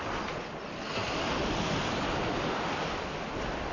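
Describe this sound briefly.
Shallow ocean surf washing and foaming around the wader, with wind buffeting the microphone.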